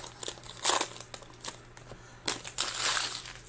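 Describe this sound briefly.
Foil wrappers of Panini Certified football card packs crinkling and tearing as they are handled and ripped open by hand, in irregular crackling bursts. A low steady hum runs underneath.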